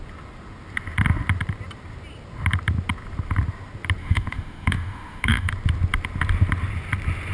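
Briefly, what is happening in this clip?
Skis sliding and scraping through snow on a downhill run, the rushing sound and a low rumble growing steadily louder as speed builds.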